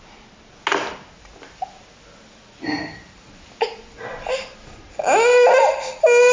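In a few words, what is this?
baby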